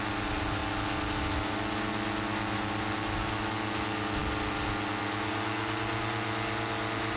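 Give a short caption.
Paramotor engine and propeller running steadily at constant cruise power in flight.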